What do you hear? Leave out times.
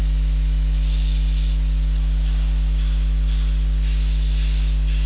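Steady electrical mains hum with its overtones.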